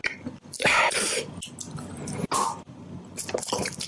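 Close-miked wet mouth sounds of eating a soft food: a loud wet slurp lasting under a second about half a second in, a shorter one a little later, then quick wet smacks and clicks near the end.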